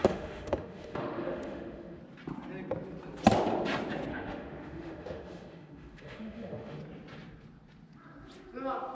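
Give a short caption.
Soft tennis rally.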